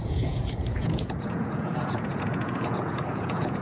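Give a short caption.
Knife blade shaving curls off a softwood stick: repeated short scraping strokes along the wood, unevenly spaced, with small clicks as the shavings come away.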